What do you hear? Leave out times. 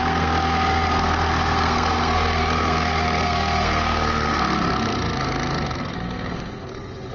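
Three-cylinder Mamod model steam engine running free of its flywheel with a fast, steady buzz of exhaust beats.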